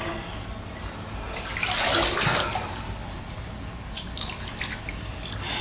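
Water sloshing and splashing in a bathtub as a person moves about in it, with a louder splash about two seconds in and a smaller one near the end.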